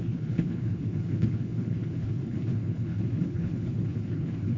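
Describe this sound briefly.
Steady low rumble of engine and airflow noise inside the passenger cabin of a Boeing 777-200ER airliner descending on approach.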